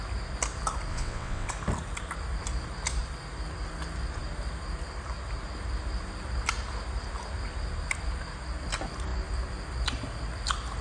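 Crickets chirring steadily at one high pitch in the background, with scattered sharp clicks and crunches as roast chicken is torn apart by hand and chewed.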